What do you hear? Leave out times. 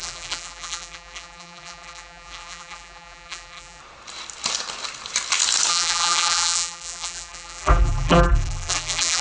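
Panini Prizm trading card pack wrappers crinkling and tearing open as the packs are ripped by hand, with cards handled in between. A few dull thumps.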